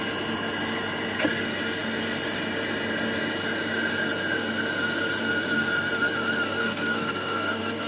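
Brother HS300 wire EDM machine cutting with its head submerged in the water tank: a steady mechanical hiss and hum with a thin whine that starts to waver in pitch in the second half. A single click about one and a half seconds in.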